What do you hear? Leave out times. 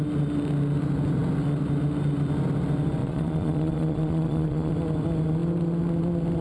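Electric motors and spinning propellers of a multicopter heard from a camera mounted on it.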